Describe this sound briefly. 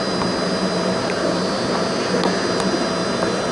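Steady electrical hum with a background hiss.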